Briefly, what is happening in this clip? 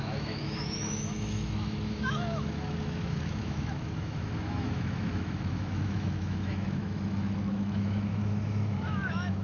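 Distant shouts and calls from youth soccer players on the field, over a steady low mechanical hum that shifts pitch in steps a few times.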